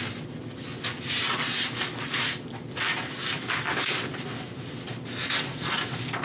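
Large sheet of sublimation transfer paper rustling and scraping as it is handled and cut by hand: a series of soft, irregular paper rustles, with a couple of sharper ones near the end.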